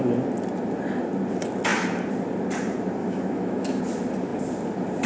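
Busy eatery background: a steady murmur of voices, with a sharp clink just after the start and three short swishes spread through the rest.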